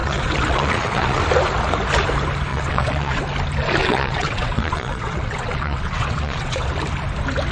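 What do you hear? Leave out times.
Seawater lapping and splashing at the shore, over a steady low rumble of wind on the microphone, with scattered small clicks.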